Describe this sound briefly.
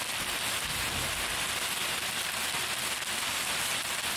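Spicy stir-fried webfoot octopus and pork belly sizzling in a frying pan.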